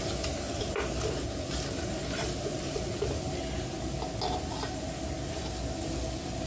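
Beef rib pieces sizzling in oil and spices in an aluminium pressure cooker while a silicone spatula stirs them, with a few sharp clicks of the spatula against the pot, the loudest about half a second in and just past the middle.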